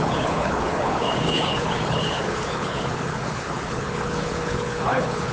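Steady insect buzzing, with a few short high chirps between one and two seconds in and a brief rising call about five seconds in.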